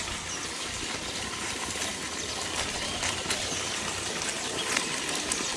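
Steady outdoor background hiss with a few light, scattered ticks.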